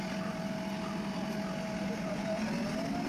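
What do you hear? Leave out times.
JCB 3DX backhoe loader's diesel engine running under load, its revs rising and falling repeatedly as the machine works the dirt track.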